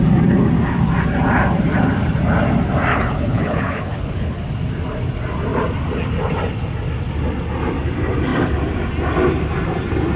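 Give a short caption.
Jet noise from a Lockheed T-33 Shooting Star's single turbojet engine as it flies aerobatics overhead, a steady rushing sound that swells and fades with a slow sweeping, swishing tone as the jet passes.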